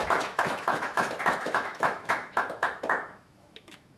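Small audience applauding, quick even claps that stop about three seconds in.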